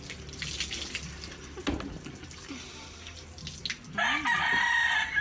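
A rooster crows once, loudly, for about a second and a half near the end. Under it, water poured from a plastic dipper splashes over a wet dog being rinsed, with a single sharp knock a little after one and a half seconds in.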